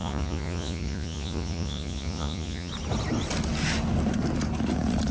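Boat motor running steadily, a low hum that gets a little louder from about halfway through.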